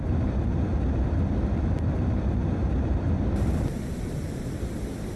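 Steady rushing white noise played as a sound-machine sample, heavy in the low end so that it has a rumble under the hiss. About three and a half seconds in it changes to a brighter, hissier noise with less rumble.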